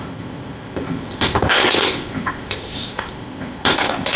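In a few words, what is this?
tissue-box lid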